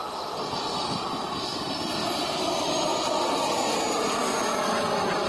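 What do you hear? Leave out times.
JetCat P-180 turbine of an RC jet in flight, a steady jet rush that grows louder as the plane approaches.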